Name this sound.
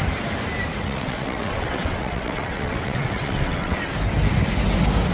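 traffic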